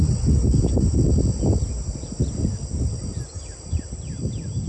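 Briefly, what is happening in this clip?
Low wind rumble on the microphone over a steady high insect chorus.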